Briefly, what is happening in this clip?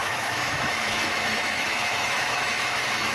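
Wood lathe running with a hand tool scraping against the spinning wooden baluster: a steady motor hum under a rough scraping noise.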